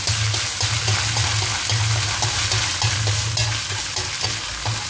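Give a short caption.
Minced lean pork with green chilli sizzling in oil in a non-stick pan as it is stir-fried dry. Wooden chopsticks stir it.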